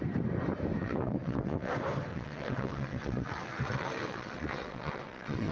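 Jet engines of an Airbus A320-family airliner on final approach, a steady low rumbling noise that eases slightly near the end.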